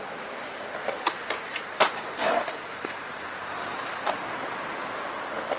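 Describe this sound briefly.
Skateboard on a street: a steady hiss of wheels rolling, broken by a string of sharp clacks and knocks of the board and the skater's shoes hitting the pavement.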